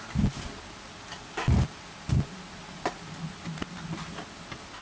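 Plastic case of an Apple Time Capsule being pried open with a plastic pry tool: sharp clicks of the base's clips releasing and a few dull knocks of the unit being handled, the loudest about one and a half seconds in.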